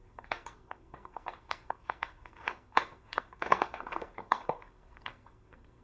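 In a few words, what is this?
plastic packaging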